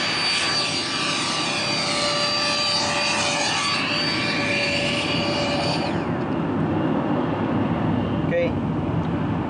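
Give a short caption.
Electric ducted fan of an 80mm RC F-86 jet spooling up with a high, rising whine, several times.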